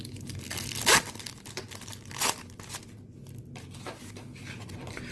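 Wax-paper wrapper of a football card pack being torn open and crinkled by hand, with two sharp rips about a second and a half apart amid lighter crackling.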